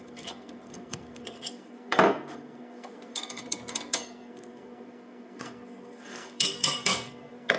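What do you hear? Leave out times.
Steel parts of a steady rest clinking and knocking as they are handled and tightened with a wrench.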